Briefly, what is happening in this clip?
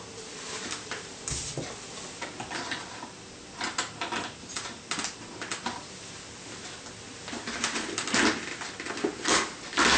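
Handling noise of hard plastic: a helmet camera-headset unit tapped, turned and rubbed against a motorcycle helmet's shell, giving scattered clicks and knocks.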